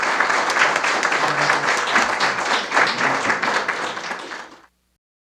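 Audience applauding, a dense patter of many hands clapping, which cuts off suddenly about four and a half seconds in.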